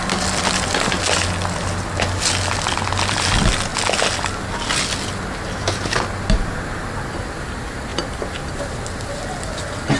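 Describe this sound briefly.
Crisp crinkling and rustling as salad leaves and toppings are handled on a pancake, with a couple of soft knocks.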